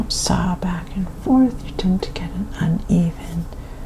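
A woman's soft-spoken voice, talking quietly in short phrases.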